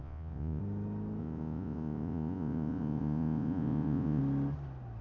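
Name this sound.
car engine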